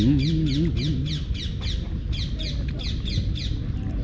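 A bird chirping over and over, about four short falling chirps a second. A man gives a wavering 'mmm' hum through the first second or so, and a single sharp click comes near the end.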